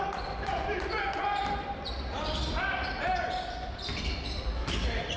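Live basketball game sound in a gym hall: a ball bouncing on the court with repeated sharp knocks, short sneaker squeaks on the floor, and crowd voices over a steady low rumble of the hall.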